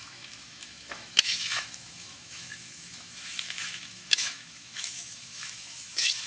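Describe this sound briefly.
Shredded cabbage, vegetables and mutton sizzling as they are stir-fried in a large iron kadai, with a long slotted spatula scraping and knocking against the pan at irregular intervals.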